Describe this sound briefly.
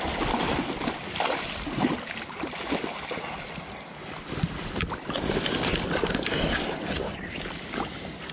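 Shallow river water sloshing and splashing around a wader's legs and a landing net pushed through the water, with scattered small knocks and clicks.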